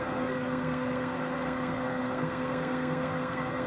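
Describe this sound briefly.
Cleanblend 1800-watt commercial blender's motor running at a steady high speed, blending a jar of soup: a constant whirring hum with a steady whine.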